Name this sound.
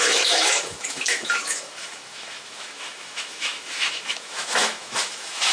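oil pouring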